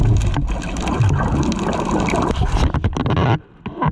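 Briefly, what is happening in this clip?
Scuba diver's regulator breathing heard underwater: hissing inhalations and heavy, gurgling bursts of exhaled bubbles, several breaths in uneven rhythm.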